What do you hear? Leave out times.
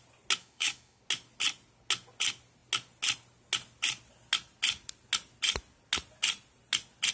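Valtek LPG injector solenoids on a rail clicking open and shut as an Arduino pulses them 300 ms open and 300 ms closed.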